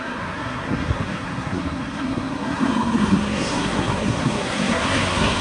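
Volkswagen ambulance van driving past and turning at a junction, its engine and tyres growing louder as it comes near, with wind on the microphone.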